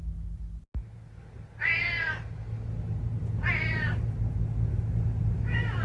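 Domestic cat meowing three times, short quiet meows about two seconds apart: demand meows from a cat that wants the door opened so she can look outside.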